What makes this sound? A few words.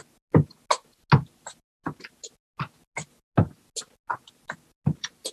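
footsteps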